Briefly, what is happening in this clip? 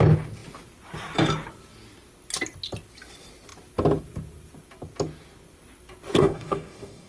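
Whetstones being lifted, set down and clamped in a metal stone holder on a wet bench: a series of hard knocks of stone on metal, four strong ones with lighter clicks between.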